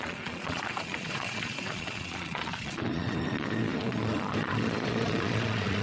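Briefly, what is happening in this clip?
Scattered clicks and light knocks as a mountain bike is handled and walked.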